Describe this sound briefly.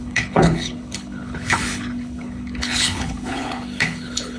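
Metal spoon and fork clinking and scraping on a plastic plate, scooping up leftover noodles.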